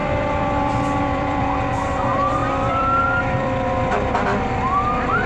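Fire engine siren sounding as the engine pulls slowly past: several long, steady tones that sag slowly in pitch, with short rising whoops about two seconds in and again near the end.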